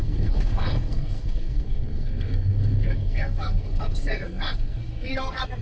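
Low rumble of a Dodge Charger police car's engine and road noise heard inside the cabin as it drives, swelling briefly about halfway through. Indistinct talking comes in over it from about two seconds in and again near the end.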